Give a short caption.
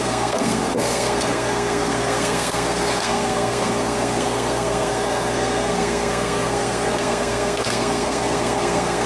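A 1997 Electrolux 7,500 BTU window air conditioner, built by Sanyo, running with a steady hum.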